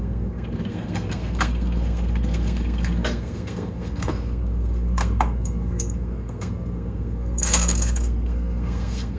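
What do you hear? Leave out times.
Sewing machine stitching a leather seam: a steady motor hum under a fast, even run of needle strokes.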